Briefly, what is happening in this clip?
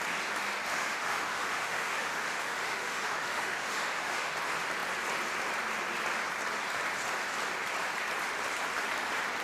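Audience applauding steadily, a long, even round of clapping.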